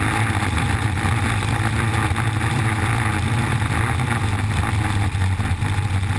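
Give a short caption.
Flat-bottom V-drive race boat's engine running at low speed.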